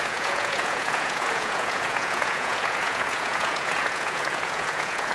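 Large audience applauding, loud and steady.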